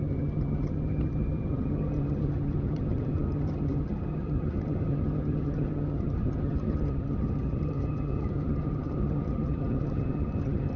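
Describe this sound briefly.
Airbus A319 jet engines heard from inside the cabin: a steady low rumble at taxi power.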